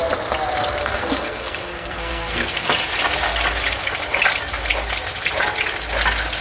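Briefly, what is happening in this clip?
Hot oil sizzling in a steel wok, with a metal ladle clinking and scraping against the pan as the contents are scooped and stirred.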